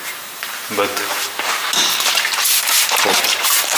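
A hand handling a car's plastic tail light, giving a run of light clicks and taps in the second half, between a few short spoken words.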